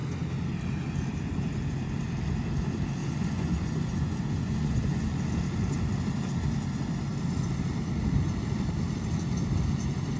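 Diesel engine of a John Deere tractor running steadily under load, driving a tractor-drawn straw reaper that cuts wheat stubble into chaff and blows it into a trailer; the engine and the machine's whirring make one continuous mechanical sound.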